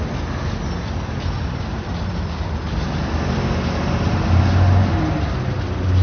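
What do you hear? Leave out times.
EMD GP38-2 diesel locomotive idling: a low steady rumble that swells a few times.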